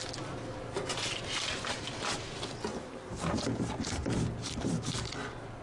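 Small handling noises: light rustling and clicking, then a plastic card scraping and tapping on a metal box lid as drugs are crushed and chopped for snorting. The scrapes and taps grow louder about three and a half seconds in.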